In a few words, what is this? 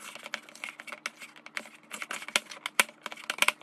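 dough scraper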